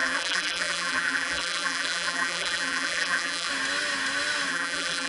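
Small off-road 4x4, a Suzuki Jimny, its engine held at high revs, the pitch wavering up and down about twice a second as it works at the foot of a steep dirt bank.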